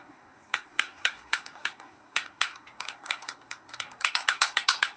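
A bottle of airbrush paint being shaken, rattling in sharp clicks: sparse and uneven at first, then quickening to a fast, even run of about eight a second from about four seconds in.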